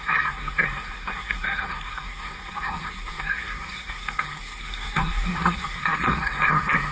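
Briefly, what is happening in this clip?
Water sloshing and slapping against the hull of a small sailing dinghy under way, in irregular splashes.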